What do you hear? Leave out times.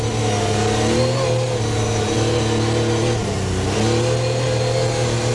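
Supercharged 2016 Yamaha YXZ1000R side-by-side's inline three-cylinder engine pulling under throttle, its revs climbing and dropping back several times.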